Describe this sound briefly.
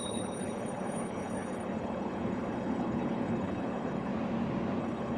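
City transit bus moving past close by in street traffic.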